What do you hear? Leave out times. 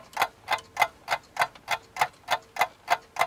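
Small portable fan heater running on its fan setting.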